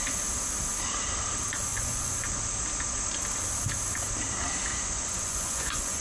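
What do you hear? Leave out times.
Sparse faint clicks and handling noises of wires and a small plastic switch module being connected, over a steady low hum.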